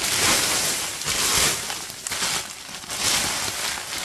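Plastic sheeting and paper feed bags rustling and crinkling as they are pulled about, in uneven swells.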